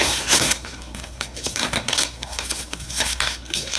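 Paper rustling and crinkling as hands pull a folded receipt out of a cardboard shoe box and handle it, in irregular bursts with a few sharp crackles.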